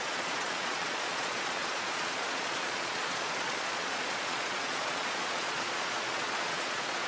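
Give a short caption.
Steady rain falling on rainforest foliage: an even, unbroken hiss with no let-up.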